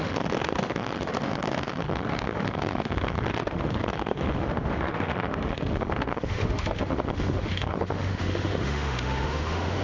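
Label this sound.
motorcycle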